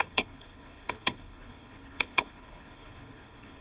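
Three pairs of faint sharp clicks from computer input, about a second apart; each pair is a button pressed and released.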